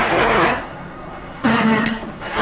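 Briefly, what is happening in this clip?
Car assembly-line noise.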